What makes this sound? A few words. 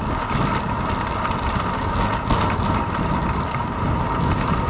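bicycle road noise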